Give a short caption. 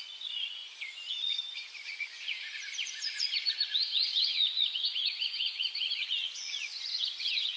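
Woodland songbird chorus: many birds singing at once, dense rapid high chirps and trills overlapping.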